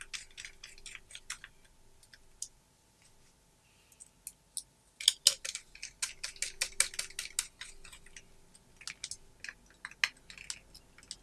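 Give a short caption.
Quick trains of small clicks and scrapes from hands handling an airsoft pistol slide and its plastic optic mount, in two spells with a lull in between.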